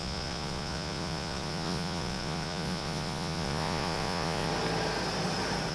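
BMW E36's M52 inline-six engine idling steadily as the car creeps slowly forward, running evenly on a freshly rebuilt VANOS.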